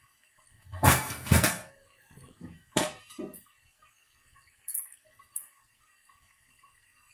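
Gavvalu frying in hot oil with a faint, steady sizzle, broken about half a second in by two loud animal calls in quick succession and by two shorter ones about two and a half seconds in.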